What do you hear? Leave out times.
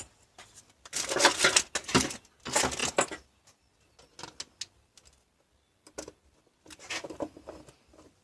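Hard plastic case of a 14.4 V cordless drill battery pack being handled and turned over on a workbench: irregular clicks, scrapes and knocks.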